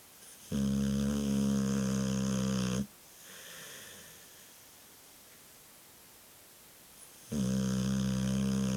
Bull mastiff asleep and snoring ... Olympus LS11 integral mics ...
Helperthorpe, Malton, UK, February 2017